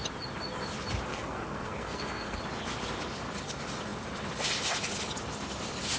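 A few short, high bird chirps, then a brief rustle and clatter about four and a half seconds in as dry miswa noodles are tipped from a black plastic tray into a pan of soup.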